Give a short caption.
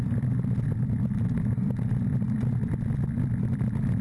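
Continuous loud low rumble of travel noise, wind and road roar on a moving camera, steady with no change in pitch or level.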